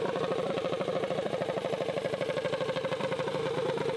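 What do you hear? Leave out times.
Mini bike's small engine running steadily, its pitch wavering a little, with three sharp clicks along the way.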